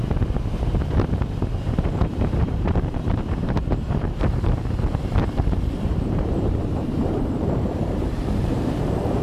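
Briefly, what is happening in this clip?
Heavy wind buffeting on the microphone at road speed, with the Ducati Scrambler's engine running steadily underneath.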